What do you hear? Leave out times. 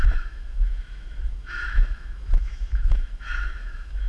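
A person walking steadily over rough grassland.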